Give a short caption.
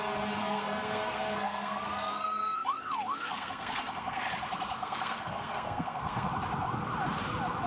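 Fire engine responding with lights and siren: its engine rumble grows as it approaches.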